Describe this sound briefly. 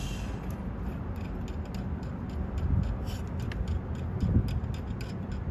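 Small metal clicks, scrapes and a few knocks as the nut and washer are turned off the grinding-wheel shaft of a Black & Decker 4300 drill bit sharpener by hand, over a steady low rumble.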